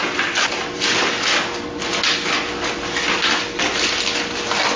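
Paper envelope being opened by hand and the letter pulled out: a run of irregular rustles and tears of paper.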